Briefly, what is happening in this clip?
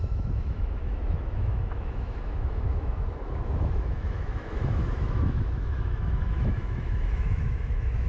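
Steady wind buffeting on the camera's microphone with the rumble of wheels rolling on asphalt, from riding down a street.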